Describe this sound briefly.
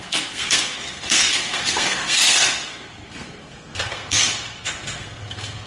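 Pliers clicking and scraping against the metal frame and terminals of an electric furnace heating-element rack: a few scattered sharp clicks.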